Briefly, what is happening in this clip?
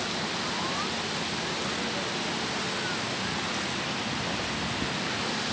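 Sea surf washing up a shallow sandy beach: a steady rush of water noise with no breaks.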